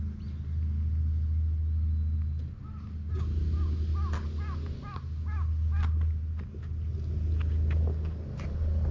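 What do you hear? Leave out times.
Wind buffeting the microphone, a steady low rumble that comes and goes.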